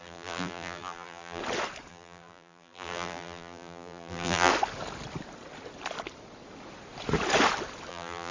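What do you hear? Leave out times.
Lake water lapping and splashing against a dock.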